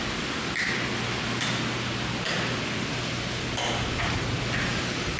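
Footsteps clicking on a hard tile floor, roughly one step a second and the last one the loudest, over a steady faint hiss and low hum.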